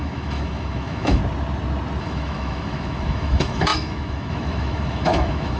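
Off-road SUV engine running low and steady as it crawls over an obstacle. A few sharp knocks come through, four in all, the loudest just before the midpoint.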